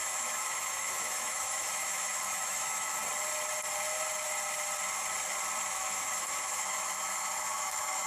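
Small DC gear motor running steadily, driving a roller chain and sprocket on a large gearbox that slowly turns a homemade solar tracker's panel frame: a steady whir with a few faint ticks.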